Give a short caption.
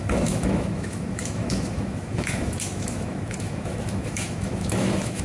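A spatula scraping and tapping against a glass bowl as butter and margarine are creamed together by hand: irregular clicks and scrapes.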